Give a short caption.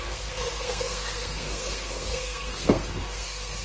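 Food sautéing in a hot pan with a steady sizzle, stirred and scraped with a spatula. There are scattered knocks of utensil on pan or plate.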